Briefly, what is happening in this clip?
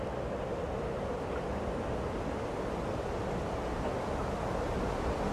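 Steady rushing blizzard wind with a deep rumble underneath.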